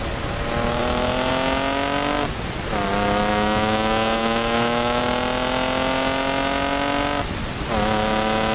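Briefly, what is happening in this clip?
Engine-swapped BMW E28 accelerating hard, its engine note climbing steadily through the gears.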